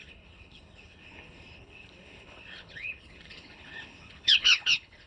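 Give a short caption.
Parrots chirping and calling in short, scattered notes.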